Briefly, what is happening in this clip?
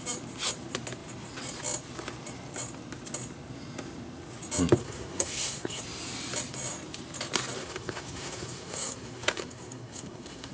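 Leather lace being pulled through the fingertip lace holes of a baseball glove with a lacing needle: short, irregular scraping strokes with small handling rustles in between.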